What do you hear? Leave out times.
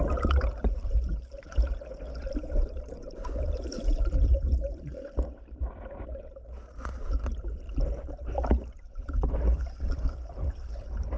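Muffled underwater noise as a diver moves through the water.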